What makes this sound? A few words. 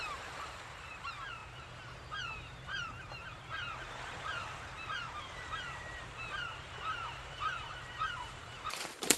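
birds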